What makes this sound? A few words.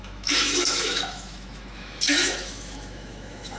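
dog urinating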